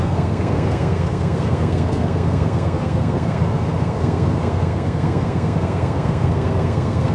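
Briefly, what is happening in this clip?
Steady low rumble of a vessel's engine under way, mixed with wind and water noise.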